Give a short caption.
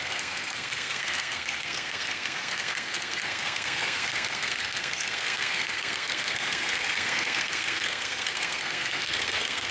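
HO scale model freight cars rolling past on sectional track with plastic roadbed: a steady, high rattling hiss of small wheels on the rails with light clicking.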